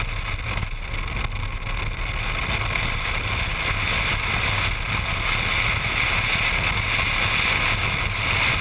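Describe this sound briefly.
Ford Mustang running at a steady pace on track, its engine drone mixed with wind rushing over a microphone mounted on the outside of the car.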